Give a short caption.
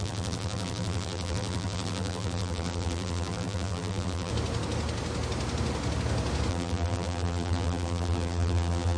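Motor boat engines on canal cargo barges chugging with a fast, steady low beat.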